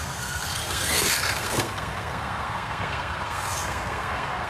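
Redcat Shredder 1/6-scale brushless electric RC monster truck's motor whining up sharply in pitch as it accelerates, cut off by a sharp knock a little under two seconds in. A fainter rising whine follows near the end.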